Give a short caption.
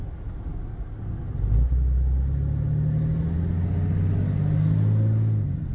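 Straight-piped Cummins diesel engine of a Ram pickup heard from inside the cab, a low exhaust rumble throughout.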